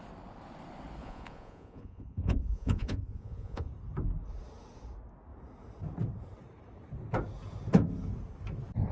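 Propane fire pit flames hissing steadily for about two seconds. Then comes a string of irregular knocks and heavy thumps from someone moving about inside a pickup's truck-bed canopy, the loudest near the end.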